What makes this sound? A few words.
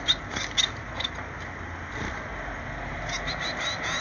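finch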